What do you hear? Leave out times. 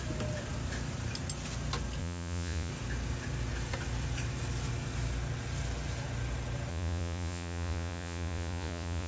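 Steady low rumble of stall and street background.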